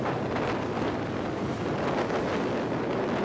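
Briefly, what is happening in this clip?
Steady wind noise buffeting the microphone of a moving motorcycle, with the bike's engine and tyre noise running under it.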